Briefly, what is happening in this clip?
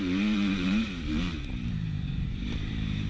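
Dirt bike engine revving up and down as it is ridden hard on a motocross track.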